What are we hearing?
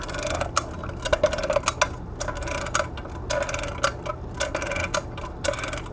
Sound effects > Objects / House appliances
CLOCKMech-Blue Snowball Microphone, MCU Windup, Wind Nicholas Judy TDC
A wind-up alarm clock winding.
Blue-brand, Blue-Snowball, alarm, wind, wind-up, clock